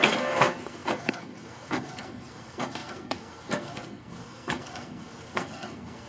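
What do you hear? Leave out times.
Canon PIXMA G-series ink-tank inkjet printer printing a nozzle check pattern.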